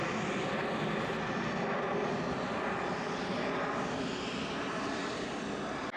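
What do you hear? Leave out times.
Twin-engine jet airliners climbing out after takeoff: a steady, loud jet engine noise with a whine that falls slowly in pitch as the aircraft draws away.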